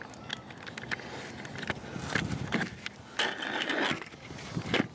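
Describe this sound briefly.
Scattered clicks, knocks and scraping.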